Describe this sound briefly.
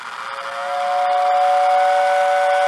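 Lionel postwar 6020W whistle tender's whistle sounding.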